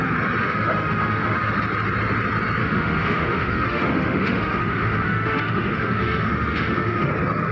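Steady drone of heavy container-handling machinery: a large diesel engine running, with a constant high whine over it, as a ship's crane works a container.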